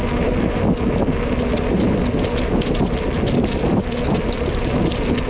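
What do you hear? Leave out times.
Bicycle riding along a trail: steady tyre rolling noise mixed with wind on the microphone, with a faint steady hum.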